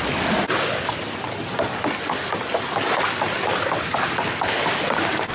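Footsteps of shoes going down wooden steps: a run of short irregular knocks and clicks on the boards, starting about two seconds in, over a steady hiss.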